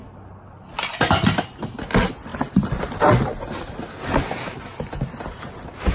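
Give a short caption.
Handling a cardboard box: irregular knocks, bumps and clatter as the box is shifted and its flaps opened.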